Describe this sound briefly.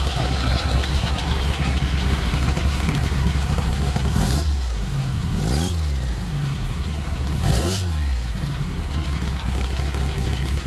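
Air-cooled VW flat-four engine of a 1965 Meyers Manx dune buggy, just started, idling steadily through a Suzuki GSX-R titanium motorcycle silencer.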